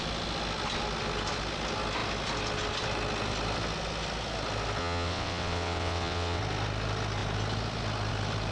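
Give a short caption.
Diesel farm tractor engine running steadily at low revs as it tows a trailer.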